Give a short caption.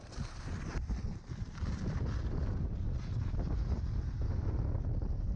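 Strong winter storm wind blasting over the microphone.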